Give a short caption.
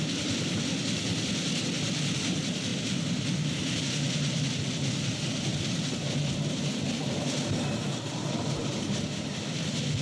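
Narrow-gauge electric train running along the track, heard from an open window of the moving carriage: a steady rumble of wheels on rails.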